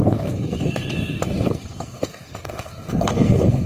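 Two dogs play-fighting and scuffling on concrete, with quick knocks and patter of paws, a short lull just past the middle, then more scuffling near the end.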